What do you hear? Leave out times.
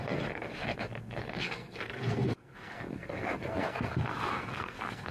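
Bicycle tyre being levered off its rim with a tyre lever: the rubber tyre scrapes and rubs against the rim, with irregular clicks and knocks of the lever against the rim and spokes.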